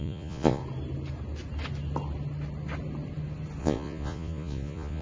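Tennis racket striking the ball twice during a rally, two sharp pops about three seconds apart: one just under a second in, one about four seconds in. Fainter ticks of the ball bouncing and being returned fall in between, over a steady low hum.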